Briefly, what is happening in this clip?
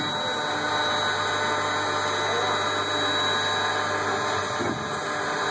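CNC foam router running as it carves foam: its motors whine in several rising and falling pitch glides as the axes speed up and slow down, over a steady high tone.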